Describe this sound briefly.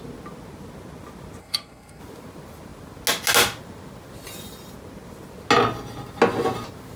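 Small aluminum parts and screws being handled and fastened by hand: scattered light metallic clicks and ticks.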